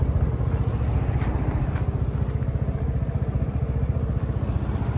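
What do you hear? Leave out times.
Piaggio MP3 250 three-wheeled scooter's water-cooled four-stroke single-cylinder engine idling steadily, in the good running order the seller claims for it.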